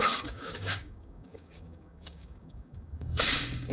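A tight transmission drain plug breaking loose under a 6 mm Allen key with a single sharp crack about three seconds in.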